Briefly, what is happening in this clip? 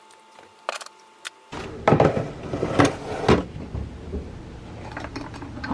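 Small plastic containers and toiletry bottles being handled and set down, giving many light clicks and clinks over a faint steady hum.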